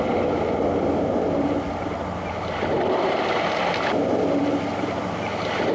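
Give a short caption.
Humpback whale at the surface.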